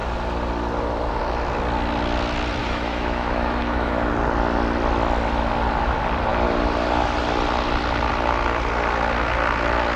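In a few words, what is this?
light aircraft engine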